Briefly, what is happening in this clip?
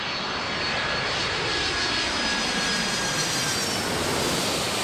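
Twin-engine jet airliner on final approach passing low overhead.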